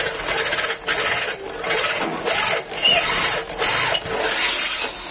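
Corded electric drill boring into the thick steel base of a cut-off saw, enlarging a drilled hole. The drill runs in several spells with short breaks, and near the end its motor is released and winds down with a falling pitch.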